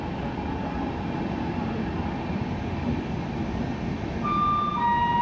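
Steady rumble of Indian Railways LHB passenger coaches rolling past a platform. About four and a half seconds in, a chime of three notes stepping down in pitch starts, the station's public-address signal before an announcement.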